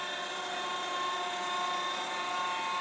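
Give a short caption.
Electric linear actuator motor whining steadily, with several steady tones at once, as it raises a floor hatch door.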